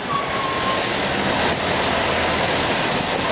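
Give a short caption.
City street traffic noise dominated by a bus passing close by, a steady loud rush of engine and tyres.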